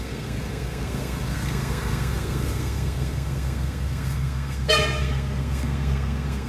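Steady low hum of a running motor vehicle, with one short horn-like toot about four and a half seconds in.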